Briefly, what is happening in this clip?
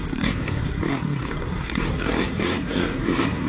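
Quad (ATV) engine being ridden hard, its pitch rising and falling over and over as the throttle is worked, over constant wind rush on the helmet-mounted microphone.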